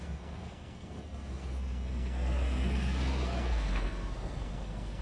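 A small pickup truck drives past close by: its low engine rumble swells, is loudest about two and a half to three and a half seconds in, then drops away.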